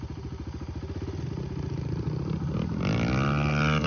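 Dirt bike engine running at a low, pulsing idle, then revving up about three seconds in, rising sharply in pitch and holding at high revs.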